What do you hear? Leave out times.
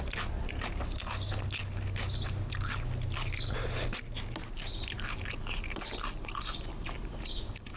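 Close-miked chewing of a mouthful of instant noodles in a spicy chicken-feet salad: many small wet clicks and smacks throughout, over a low steady hum.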